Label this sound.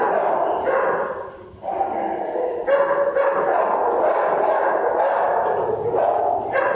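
dog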